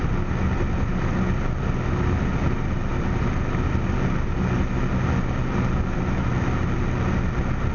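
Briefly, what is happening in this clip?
A light aircraft's engine and propeller run as a steady, unchanging drone in flight, mixed with the rush of air past the camera mounted outside the plane.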